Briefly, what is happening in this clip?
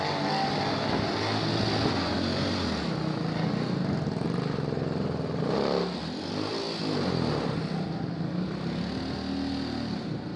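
Small motorcycle engines running and revving, pitch rising and falling with the throttle as the bikes are ridden on the back wheel in wheelies.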